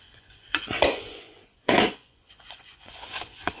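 Hinged clear hard-plastic baseball card box being handled open: two sharp plastic clacks about a second apart, the first led by a smaller click. Then a light rustle as the stack of cards slides out of the box.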